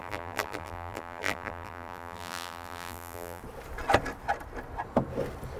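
Metal latch on a wooden nesting-box lid unclipped with a few light clicks, then the hinged plywood lid lifted and a wooden prop stick set to hold it open, with a couple of soft knocks about four and five seconds in.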